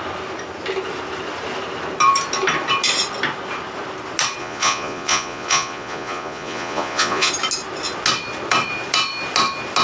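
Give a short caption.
Hand hammer striking a hot railroad-spike tomahawk head on an anvil.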